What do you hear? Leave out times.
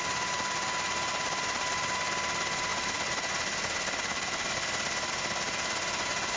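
Loud, steady noise of a helicopter in flight, heard from on board: rotor and turbine noise with a steady high whine.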